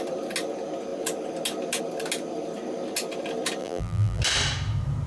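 Circuit breakers in a home electrical panel snapping as they are flipped one after another: about a dozen sharp clicks at uneven intervals over a steady low hum, then a short, louder rush of noise near the end.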